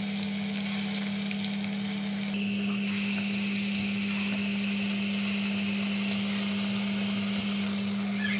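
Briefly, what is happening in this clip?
Falafel balls deep-frying in a small saucepan of hot oil.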